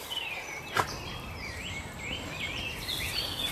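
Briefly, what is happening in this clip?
Songbird singing a rapid run of chirps and warbles over outdoor ambience.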